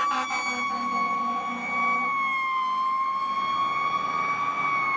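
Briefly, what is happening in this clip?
Fire engine sirens wailing, rising and falling in slow sweeps, with long stretches of repeated air horn blasts over them.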